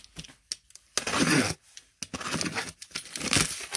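Plastic and cardboard packaging crinkling and rustling in three short bursts, with a few sharp clicks between them, as items are handled out of a box.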